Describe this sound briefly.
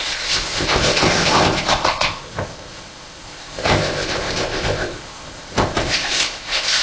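Wooden spoon stirring and scraping gnocchi with porcini and clams in a metal frying pan, giving irregular clusters of knocks and scrapes against the pan, with the food sizzling underneath.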